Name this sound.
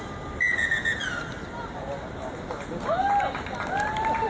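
hooter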